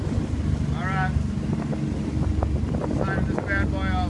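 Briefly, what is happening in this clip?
Motor of a small flat-bottomed river boat running steadily under way, a loud continuous drone.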